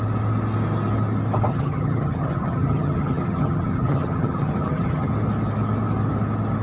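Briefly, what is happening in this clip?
Car interior at steady cruising speed.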